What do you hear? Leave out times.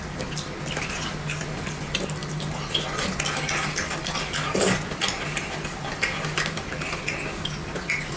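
Eating at a table.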